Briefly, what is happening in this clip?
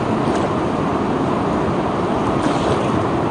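Steady rush of a fast-flowing, muddy river running over rough shallows, with faint small splashes now and then.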